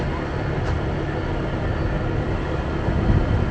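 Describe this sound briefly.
Motorcycle engine running at low street speed.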